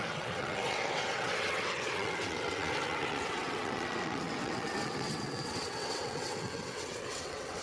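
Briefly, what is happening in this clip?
Airbus A320's IAE V2500 jet engines on landing approach, flying past.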